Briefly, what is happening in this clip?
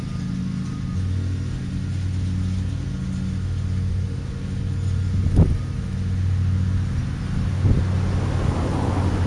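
A steady low engine hum that swells and fades in a slow pulse.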